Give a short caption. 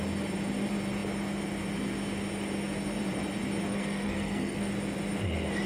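A steady low electrical-sounding hum with a faint hiss.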